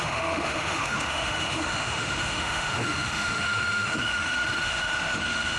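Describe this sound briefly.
Electric ride-on go-kart's motor whining steadily at a near-constant pitch, over the rumble of its plastic wheels rolling on a concrete sidewalk.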